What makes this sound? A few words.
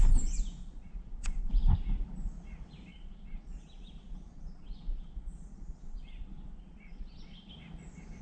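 paddleboard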